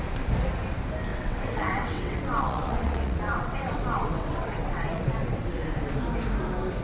Buddhist Tzu Chi General Hospital, Taiwan - in the hospital
In the hospital lobby
Binaural recordings
Zoom H4n+ Soundman OKM II + Rode NT4
Hualian City, Hualien County, Taiwan, 24 February 2014